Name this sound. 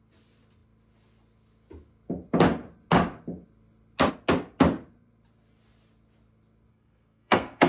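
nail gun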